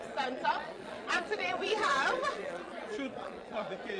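Speech: a woman talking in an interview, with the chatter of other voices in a large hall behind.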